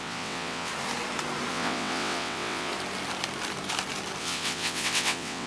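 Steady roadside traffic noise with a low hum, and a quick run of sharp crackling clicks about four and a half seconds in.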